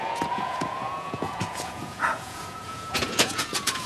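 A siren wailing, its pitch rising slowly and starting to fall near the end. Scattered short clicks and taps sound over it, several close together about three seconds in.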